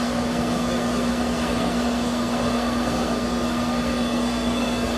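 A steady hum over an even hiss, with one constant low tone: room tone from a machine or electrical hum.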